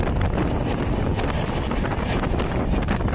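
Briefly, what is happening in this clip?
Wind buffeting the microphone over the steady running noise of a moving passenger train.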